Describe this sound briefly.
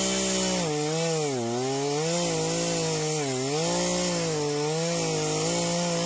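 Two-stroke gas chainsaw running at high revs while cutting through a tree trunk, its engine pitch wavering as the chain loads up in the wood.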